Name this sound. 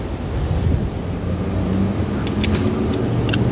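car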